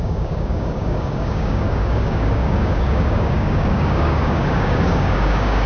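Steady low rumble and hiss of outdoor background noise, with no voices.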